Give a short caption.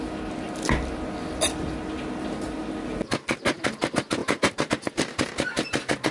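Kitchen knife chopping a block of brown sugar on a wooden cutting board. A few single knocks come first.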